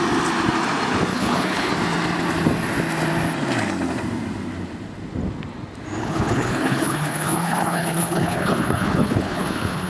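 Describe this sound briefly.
4x4 SUV engine revving under load on an off-road climb.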